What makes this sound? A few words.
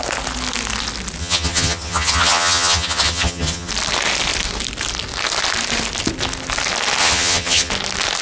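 slime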